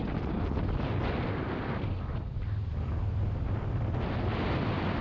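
Loud, steady rumbling noise of wind buffeting the microphone.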